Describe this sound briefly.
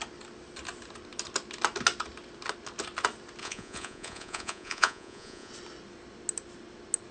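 Typing on a computer keyboard: irregular runs of keystrokes broken by short pauses, over a faint steady hum.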